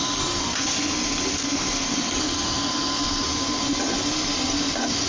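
eMAKER Huxley RepRap 3D printer printing: its stepper motors run with a steady whirring hum and a thin whine as the extruder carriage moves over the bed. A few sharp ticks come through at irregular moments.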